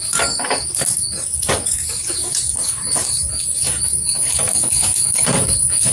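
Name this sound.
duck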